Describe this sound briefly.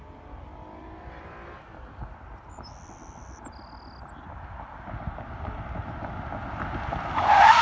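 Ford Explorer SUV braking hard with its ABS disabled.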